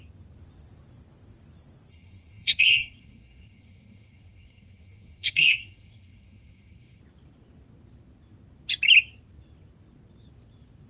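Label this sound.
bulbul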